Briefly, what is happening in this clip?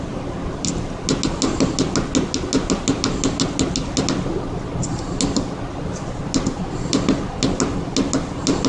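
Small tactile push-button switches pressed over and over to step the real-time clock's year setting, each press a sharp click: a few single clicks.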